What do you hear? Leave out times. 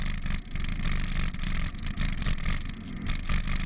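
Steady wind rumble on the microphone of a camera carried on a moving bicycle, with frequent knocks and rattles as the bike jolts over the paved path.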